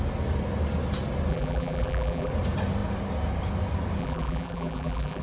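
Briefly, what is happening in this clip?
Cabin noise inside a city bus: a steady low rumble from the engine and the road, with a few sharp light rattles or clicks from the bus's fittings.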